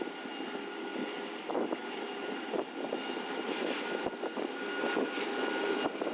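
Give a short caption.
EMD GT22 diesel-electric locomotive passing close by with a train of empty hopper wagons.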